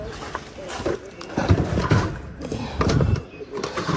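Irregular footsteps and short knocks of wire pet cages being carried and set down in a car's boot.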